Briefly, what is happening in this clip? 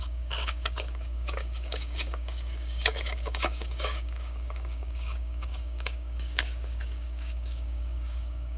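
A sheet of paper being folded into a paper airplane by hand: irregular rustles, crinkles and rubbing strokes as the folds are pressed and creased, over a steady low hum.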